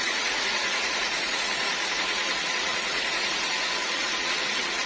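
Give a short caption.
Sawmill band saw running steadily as its blade rips through a teak log, a continuous loud machine noise.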